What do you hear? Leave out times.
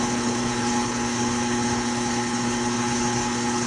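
Steady electrical mains hum, a constant buzz of several fixed tones that does not change.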